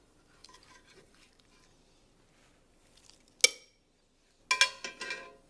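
Metal tongs clinking against a slow cooker insert while a roast is set into it: one sharp clink nearly three and a half seconds in, then a quick run of clinks about a second later.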